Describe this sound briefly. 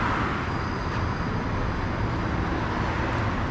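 City street traffic.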